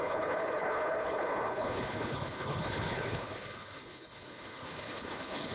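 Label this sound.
freight train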